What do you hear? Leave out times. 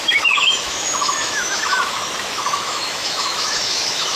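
Several wild jungle birds calling together.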